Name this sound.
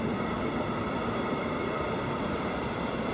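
freight train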